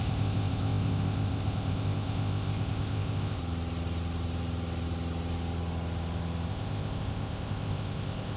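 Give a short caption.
Cessna's piston engine and propeller droning steadily in flight, heard inside the cabin.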